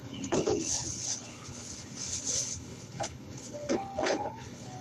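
A few sharp knocks and clicks, one about half a second in and a cluster near the end, from objects being handled, over a faint steady low hum.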